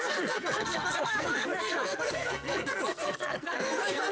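A group of boys and men laughing together, many voices overlapping in chuckles and laughs.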